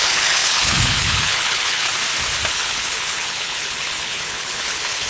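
Soaked thin noodles sizzling in hot oil in a large pan with vegetables, a steady hiss. A few low thumps come through as the noodles are pushed down.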